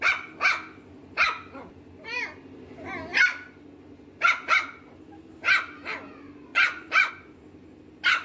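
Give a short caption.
Lhasa Apso puppy barking over and over.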